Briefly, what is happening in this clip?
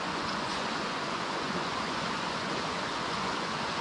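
Small mountain stream running over rocks and little cascades: a steady rush of water.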